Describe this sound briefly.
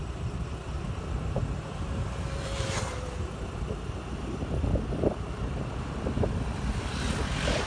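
Honda Activa 5G scooter's 110 cc single-cylinder engine and tyres running steadily on the road, under a low rumble of wind on the microphone.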